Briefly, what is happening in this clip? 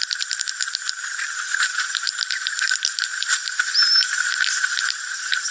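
Swiftlet roosting-call ('suara inap') lure recording, the kind played in swiftlet houses to draw birds in to roost.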